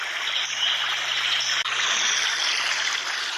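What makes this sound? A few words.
water and birds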